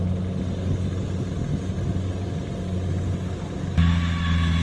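Kubota combine harvester's engine running steadily at working speed while harvesting rice, a constant low drone. About four seconds in, the sound jumps to a louder drone with a thin higher whine over it.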